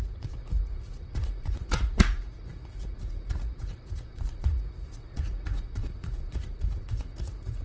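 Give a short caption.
A deck of tarot cards being shuffled by hand: a quick, continuous run of card flicks and soft taps.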